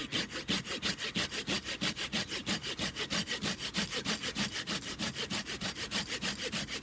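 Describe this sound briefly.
Silky Gomboy folding pruning saw cutting through a hard, dense hornbeam log in rapid, even strokes.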